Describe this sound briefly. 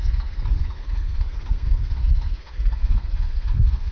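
Fishing boat's engine running steadily, with an even, rapid ticking over a heavy low rumble.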